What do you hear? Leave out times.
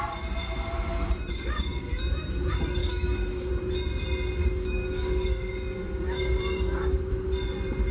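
Steam whistle of the Disneyland Railroad locomotive Fred Gurley #3 sounding the grade-crossing signal (long, long, short, long) over the steady rumble of the running train.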